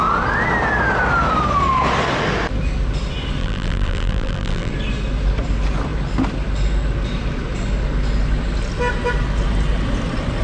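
A siren-like wailing tone swoops up to a high pitch and slides back down, then cuts off abruptly under two and a half seconds in. After that only a steady hiss of background noise remains, with a single knock a little past halfway.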